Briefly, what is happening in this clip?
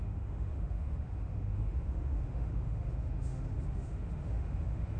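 Steady low rumble of a car driving along a multi-lane road: engine and tyre noise at cruising speed, with a couple of faint high ticks.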